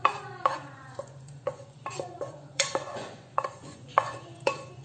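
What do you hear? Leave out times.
Wooden spatula scraping and knocking against a stone-coated nonstick frying pan as sautéed zucchini and mushrooms are pushed out into a ceramic bowl.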